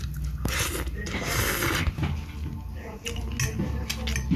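Eating noises: a fork clicking against a plate while twirling spaghetti, a breathy hiss early on, and chewing.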